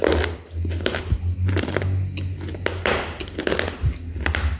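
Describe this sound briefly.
Person biting and chewing black slate, a run of sharp, crisp crunches and grinding chews at an irregular pace.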